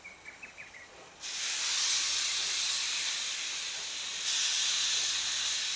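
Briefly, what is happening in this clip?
JR East class C57 steam locomotive letting off steam at departure.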